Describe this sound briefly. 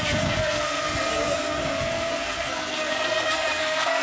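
Electric motor of a high-speed remote-control racing boat whining at a steady high pitch over a continuous hiss, the pitch wavering slightly as the boat runs flat out across the water.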